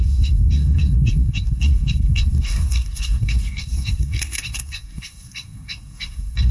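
A bird calls over and over in short, quick notes, several a second. Under it runs a low rumbling buffeting that dies away about four and a half seconds in and returns near the end.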